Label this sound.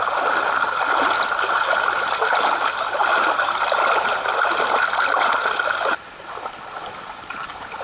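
water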